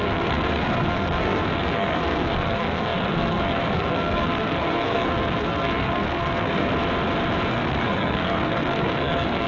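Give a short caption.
Motor and propeller of a radio-controlled model plane running at a steady throttle, heard from a camera on board as a loud steady drone with a few held tones, mixed with wind rushing over the airframe.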